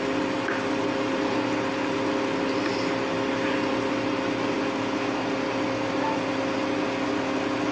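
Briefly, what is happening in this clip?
Steady mechanical hum of a running motor with a hiss beneath it, holding an even pitch throughout.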